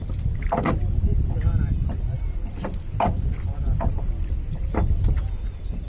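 A cast net being handled in a wooden boat: scattered clicks and knocks as the net and its weights shift against the wood. A steady low rumble of wind on the microphone runs underneath.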